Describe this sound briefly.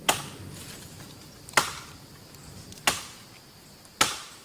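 Cleaver chopping down onto a wooden cutting board.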